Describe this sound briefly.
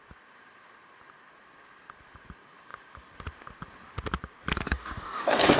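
Whitewater rapid churning and sloshing around an inflatable raft as it capsizes.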